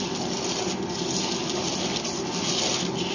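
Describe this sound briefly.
Dry macaroni being poured and pushed by hand from one aluminium bowl into another: a steady, dense hiss of many small hard pieces sliding over and dropping onto metal.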